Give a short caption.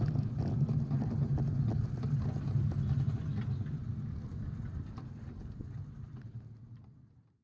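A miniature-railway train running along the track, a steady low rumble.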